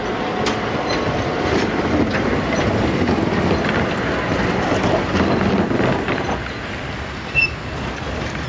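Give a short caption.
Articulated electric tram running past at close range.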